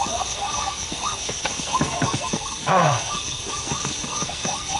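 African bush at night: a steady high insect trill under a chorus of short, repeated chirping calls, with one louder, deeper animal call about three seconds in.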